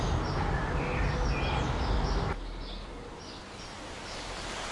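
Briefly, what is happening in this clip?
Several small birds chirping over a steady low rumble of city noise.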